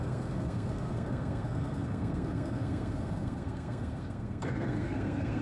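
Steady low hum of machinery running in a steel-processing hall. About four and a half seconds in, a fainter higher whine joins.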